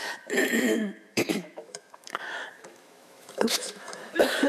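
A person coughing and clearing a dry throat in several separate bursts spread over a few seconds.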